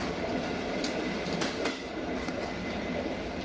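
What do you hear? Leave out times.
Passenger train running steadily along the track, with the noise of the coaches' wheels on the rails and irregular sharp clicks as the wheels cross rail joints.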